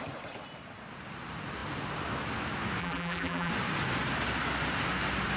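Miniature railway carriages rolling past on the rails, their wheels rattling and clicking, fading out after about a second. Then a steady rushing noise with a low hum.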